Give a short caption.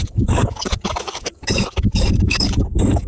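Irregular knocks, taps and scrapes of a hammer working at a freshly core-drilled hole in a concrete wall, breaking out the concrete and debris.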